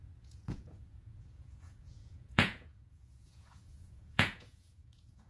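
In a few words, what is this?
metal balls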